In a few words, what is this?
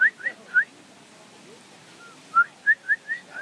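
whistle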